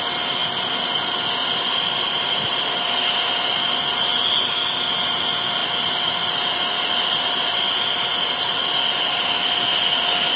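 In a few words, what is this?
hair dryer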